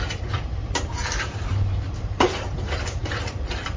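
Spatula stirring and scraping thick pav bhaji in a steel pot, with short knocks against the pot, the sharpest about two and a half seconds in, over a steady low hum.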